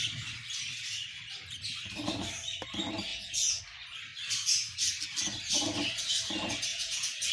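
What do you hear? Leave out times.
Budgerigars chirping and chattering continuously in a dense, high-pitched stream.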